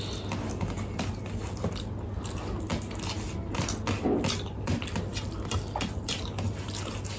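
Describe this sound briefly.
Chewing and mouth sounds of people eating rice and curry by hand, with scattered short clicks and squishes as fingers mix rice on steel plates. A steady low hum runs underneath.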